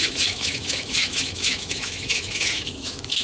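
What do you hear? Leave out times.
Hands rolling small pieces of cornstarch and condensed-milk dough between the palms into balls.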